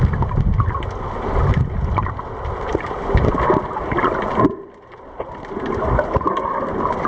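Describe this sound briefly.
Muffled underwater water noise from a submerged camera: continuous swishing and gurgling of water moving around the camera as the snorkeller swims.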